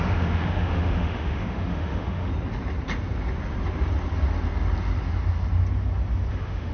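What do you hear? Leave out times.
Outdoor ambience of wind buffeting the microphone, with road traffic passing.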